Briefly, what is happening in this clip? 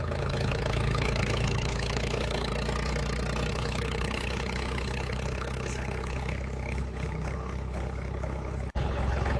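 Dump truck's engine running steadily, a loud low hum.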